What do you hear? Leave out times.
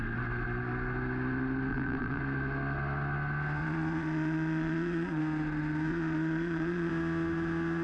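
Small racing motorcycle's engine, heard onboard, running hard in a race: the revs drop and pick up again several times through the corners.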